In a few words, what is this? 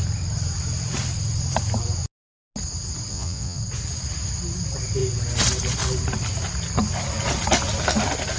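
insects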